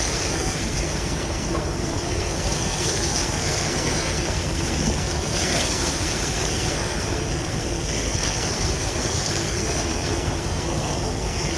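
Steady wind noise on the microphone mixed with the sea washing against the rocks.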